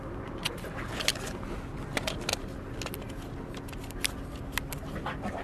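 Handling noise close to the microphone: irregular sharp clicks and small scrapes as a hard black plastic piece is moved in front of the camera, over a faint steady low hum.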